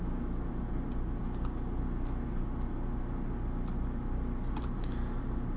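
About a dozen sharp, irregular clicks of a computer mouse button, a few in quick succession about four and a half seconds in, over a steady low hum.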